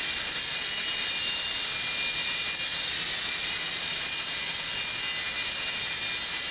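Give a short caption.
Infrared remote-control toy mini helicopter hovering: its small electric motors and rotors make a steady high-pitched whir, with a few whining tones that waver slightly now and then.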